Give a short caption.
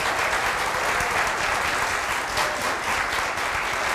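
Audience applauding.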